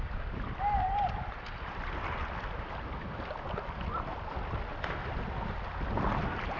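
Paddle strokes splashing and water sloshing along a sea kayak's hull, with wind buffeting the microphone. A brief warbling tone sounds about half a second in.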